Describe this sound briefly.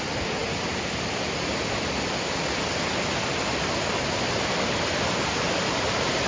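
Granite Falls, a mountain creek cascading over granite slabs, rushing steadily.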